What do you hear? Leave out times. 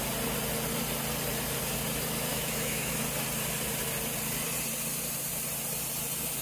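Portable band sawmill running steadily, its engine note unchanging as the blade cuts lengthwise through a log.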